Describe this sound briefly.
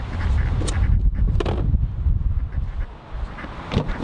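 Wind rumbling on a handheld camera's microphone, with a handful of sharp knocks and clicks from handling scattered through it.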